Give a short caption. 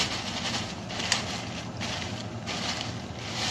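Plastic food packaging crinkling and rustling in short bursts while its contents are tipped into a cooking pot.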